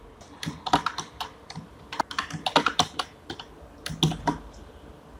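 Typing on a computer keyboard: an irregular run of quick keystrokes lasting about four seconds.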